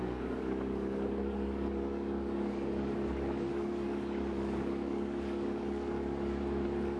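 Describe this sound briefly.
Outboard motor driving a small aluminium-sided punt along.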